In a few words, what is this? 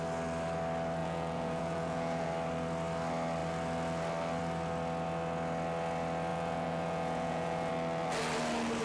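wood chipper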